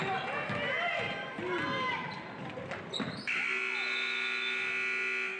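Gymnasium scoreboard buzzer sounding one loud, steady, long tone for about two seconds, starting a little past halfway through. Before it, a dribbled basketball, players' shoes squeaking on the hardwood court and voices echo in the hall.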